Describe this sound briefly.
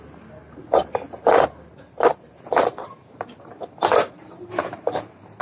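Plastic toys on a baby's activity jumper being handled.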